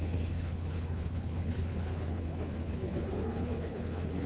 Cl., Medellín, Antioquia, Colombia - Iglesia Santo Cura de Ars
Iglesia con poca gente
Sonido tónico: Carros y motos pasando, Personas hablando.
Señal sonora: Bocina de motos, Sirena de un carro policial, Puerta de un cajón, Pasos.
Se grabó con el micrófono de un celular.